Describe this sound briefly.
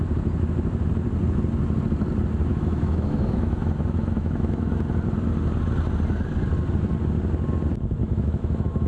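Motorcycle engine running at a steady, unchanging speed, a loud continuous low hum.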